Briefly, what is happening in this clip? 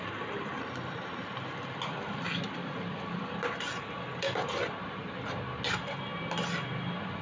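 A cooking spoon stirring a thick curry gravy in a nonstick pan, scraping through the sauce with sharp taps against the pan.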